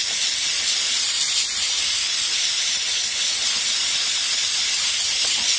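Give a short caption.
Harbor Freight handheld steam cleaner jetting steam through a wire brush head onto a car's door sill plate.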